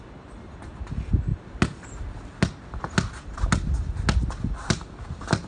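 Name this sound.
basketball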